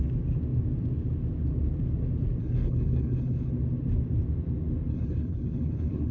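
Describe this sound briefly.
Steady low rumble of a moving car heard from inside the cabin: engine and tyre noise.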